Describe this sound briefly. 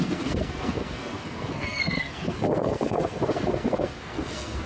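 Freight train's loaded hopper wagons rolling past at low speed, wheels clattering over the rail joints.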